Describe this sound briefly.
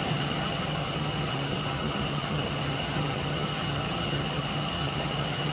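Cabin noise of a Tupolev Tu-134B-3 in flight: its rear-mounted Soloviev D-30 turbofans running steadily, an even rush with a constant high whine over it.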